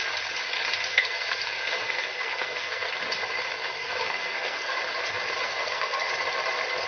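Hot sunflower oil in a pot sizzling steadily as a freshly added blended wet-spice paste of garlic, ginger and onion fries in it.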